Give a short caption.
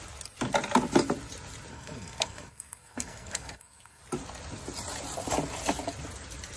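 Scattered sharp plastic clicks and knocks, with rustling in short clusters, as toy mini wheelie bins are gripped by a plastic grabber arm on a pole, lifted and tipped into a plastic wastebasket. Light rain patters throughout.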